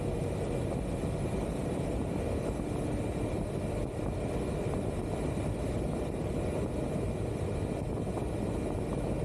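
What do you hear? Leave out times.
Wind rushing over the microphone with road noise from a Yamaha Xmax scooter riding at speed.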